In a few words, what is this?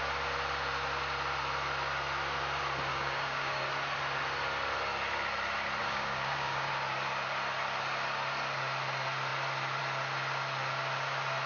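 motorcycle engine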